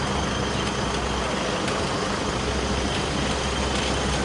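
Steady road traffic noise with a constant low engine hum from passing vehicles.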